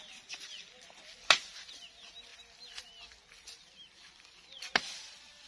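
Small birds chirping in many short quick calls, with two sharp knocks about three and a half seconds apart.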